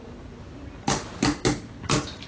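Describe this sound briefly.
Beyblade Burst spinning tops clacking against each other and the walls of a plastic stadium.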